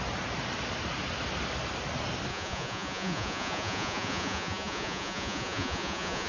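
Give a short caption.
Swollen, silt-laden river in flash flood rushing past: a steady, even rush of churning water.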